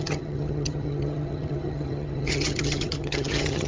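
Plastic wrapper and tray of a packaged burger crinkling as it is handled, in two short bursts: one at the start and one about two seconds in. A steady low hum runs underneath.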